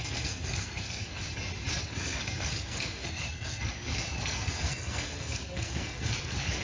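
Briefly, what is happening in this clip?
Freight train's flatcars rolling past at steady speed: a continuous low rumble with wheels clattering over the rails.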